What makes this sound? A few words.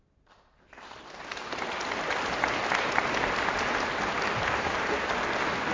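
audience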